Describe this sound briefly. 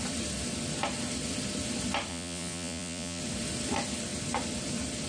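Kitchen knife slicing fresh ginger on a cutting board.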